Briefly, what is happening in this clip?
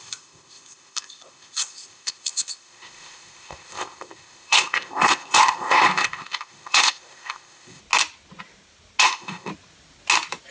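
Sharp clicks and light clatter of small hard parts being handled.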